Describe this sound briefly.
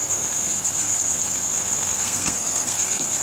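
Night insects singing a steady, unbroken high-pitched trill. A few brief louder sounds come through it.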